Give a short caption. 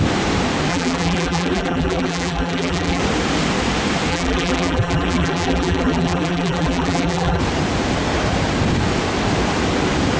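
Hurricane storm surf breaking without pause.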